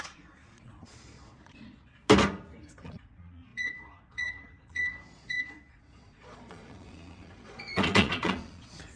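Keypad of a Safemark hotel in-room safe beeping four times, a little over half a second apart, as a four-digit code is keyed in. A sharp click comes about two and a half seconds in, and a louder burst of noise near the end.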